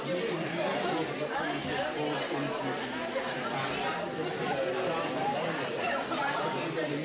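Many students talking at once in a lecture hall: steady overlapping chatter with no single voice standing out.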